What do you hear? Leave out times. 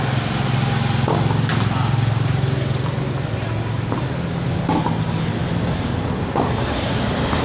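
Tennis balls struck by rackets and bouncing on a hard court during a rally.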